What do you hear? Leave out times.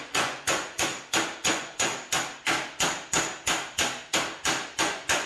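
Body hammer striking sheet metal backed by a dolly, planishing a weld seam on a truck door bottom.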